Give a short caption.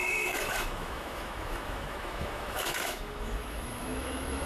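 Outdoor street ambience during a ride.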